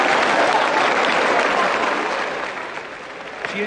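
Audience applause after a joke's punchline, dying away gradually over the last couple of seconds.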